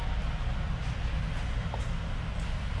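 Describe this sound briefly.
Steady low rumble of an enclosed multi-storey car park, heard through a camera carried on foot.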